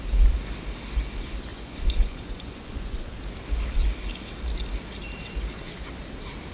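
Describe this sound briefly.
Wind buffeting a body-worn camera's microphone in gusts.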